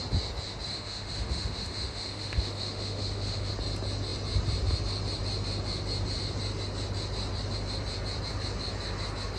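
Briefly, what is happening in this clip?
Crickets trilling steadily in a fast, pulsing chirr, over a low steady hum.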